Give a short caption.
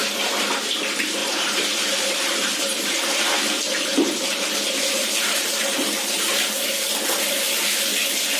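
Water sloshing and splashing as soapy clothes are rinsed by hand in a plastic tub, lifted, dipped and wrung out, over a steady, even rush of water.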